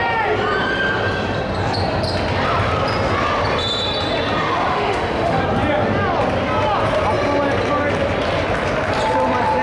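Basketball bouncing on a hardwood gym floor at the free-throw line, amid steady crowd chatter and voices in the gym.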